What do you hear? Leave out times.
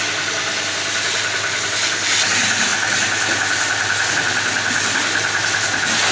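Pressure washer running steadily, its jet of water spraying onto a scooter.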